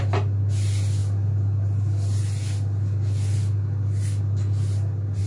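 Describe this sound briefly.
A steady low electrical hum.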